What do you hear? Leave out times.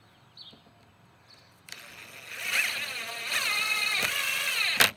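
Cordless DeWalt driver running a screw through a cable-entry housing into the van's sheet-metal roof.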